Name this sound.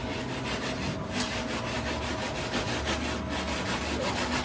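food preparation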